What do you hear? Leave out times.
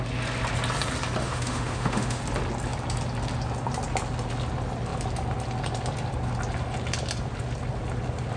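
Hot flat-top griddle with a steady low hum underneath.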